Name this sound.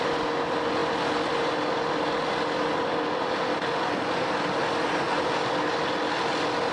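bulldozer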